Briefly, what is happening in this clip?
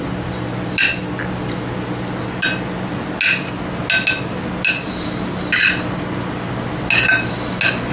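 A metal fork clinking against a plate while someone eats: about ten sharp, ringing clinks at irregular intervals.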